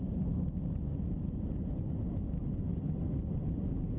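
Cabin noise of a Boeing 767-300 on its takeoff roll: a loud, steady, deep roar of the jet engines and the wheels running on the runway, with a few faint knocks.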